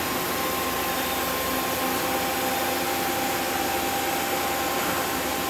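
Steady machinery hum with a few constant whining tones from the Hitachi Seiki HITEC-TURN 25G CNC turning center running as it loops through its program.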